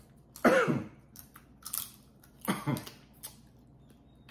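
A person coughing twice, about two seconds apart, with soft chewing and mouth clicks from eating seafood between the coughs.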